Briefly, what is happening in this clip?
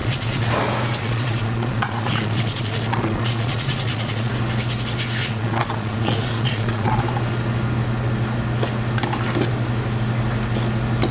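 Shellfish sizzling on a grill, with scattered clatter of shells and utensils over a steady low hum.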